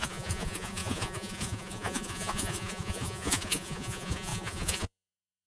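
Low rumbling noise from a handheld camera outdoors, with many scattered light clicks and taps. It cuts off abruptly about five seconds in.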